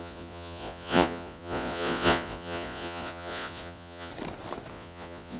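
Newspaper wrapping and soft fibre padding crinkling and rustling as they are pulled off a plant during unpacking, with louder rustles about one and two seconds in, softer afterwards.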